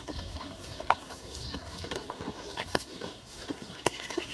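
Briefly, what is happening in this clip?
Horse biting and chewing melon held out by hand: wet, crunchy chewing with several sharp crisp snaps.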